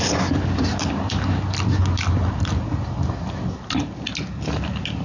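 Close mouth sounds of someone chewing a handful of rice and dal: soft, irregular wet smacks and clicks. Near the end, a few sharper clicks come as fingers gather food on a steel plate.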